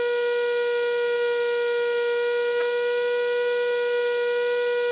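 Steady electrical whine on a light aircraft's intercom audio: one unchanging tone with faint overtones.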